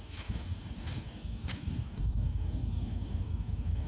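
A steady high-pitched drone of night insects such as crickets, over a low rumbling noise, with a few light ticks in the first half.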